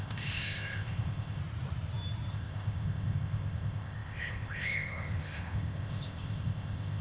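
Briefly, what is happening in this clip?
Long-tailed macaques giving short, high-pitched calls over a steady low rumble.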